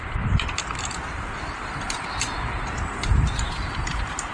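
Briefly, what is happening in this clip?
Socket ratchet clicking as motorcycle clutch spring bolts are wound in a little at a time, among scattered knocks and clinks of metal parts.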